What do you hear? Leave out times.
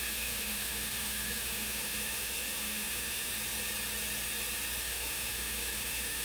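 Thermwood CNC router spindle running steadily as it machines a block, a constant loud hiss with a steady hum beneath it.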